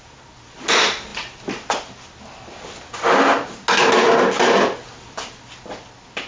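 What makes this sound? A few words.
golf club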